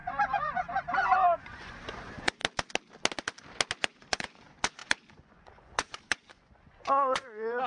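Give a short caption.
Geese honking and calling as a flock circles low.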